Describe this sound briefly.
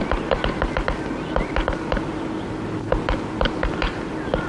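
A chickadee gives one short call.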